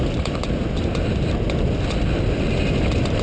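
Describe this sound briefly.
Wind buffeting the microphone of a camera on a mountain bike riding fast downhill, mixed with low rumble from the tyres on a dirt trail.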